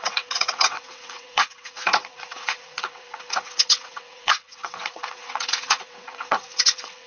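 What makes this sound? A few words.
air rifle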